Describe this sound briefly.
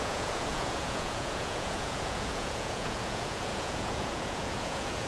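Steady rush of the Mae Ya Waterfall stream pouring over wide rocky rapids.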